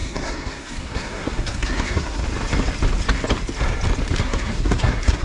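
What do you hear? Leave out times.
Mountain bike riding fast down a loose dirt trail.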